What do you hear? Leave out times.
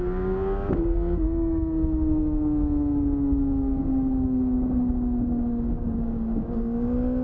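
BMW S1000RR's inline-four engine with an Akrapovic exhaust, heard from the rider's seat while riding.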